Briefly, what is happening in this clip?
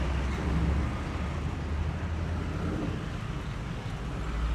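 Heavy trucks and motorcycles moving slowly past in road traffic.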